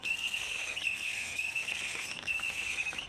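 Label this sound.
fireworks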